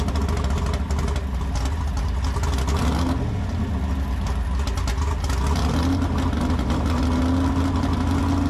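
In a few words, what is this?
truck engine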